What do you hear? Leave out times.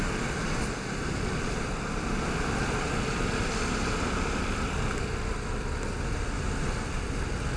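Riding sound from a helmet- or bike-mounted action camera on a moving Vespa scooter: steady wind rumble on the microphone with the scooter's engine underneath, its faint whine rising and falling as the rider eases through slow traffic.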